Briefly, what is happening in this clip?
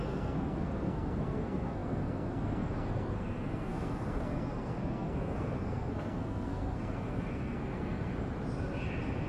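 Moscow Metro train running at a station platform.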